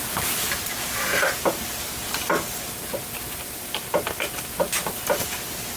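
Scattered small clicks and taps as a power supply's plug and cord are handled and plugged in. The loudest click comes about two and a half seconds in, followed by a run of lighter irregular ticks.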